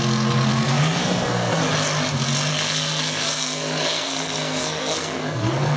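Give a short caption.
Mega mud truck's engine running hard at high revs as it ploughs through a mud pit, its pitch shifting up and down a couple of times. Over it is a steady hiss of spinning tires and flung mud.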